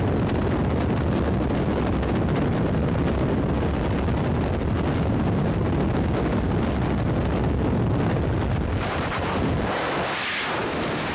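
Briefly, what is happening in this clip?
Freefall wind rushing over a skydiver's helmet-camera microphone, a loud steady roar.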